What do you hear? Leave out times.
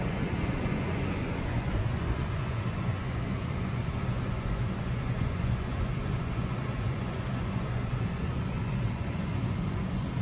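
Car engine and road noise heard inside the cabin while driving, a steady low hum.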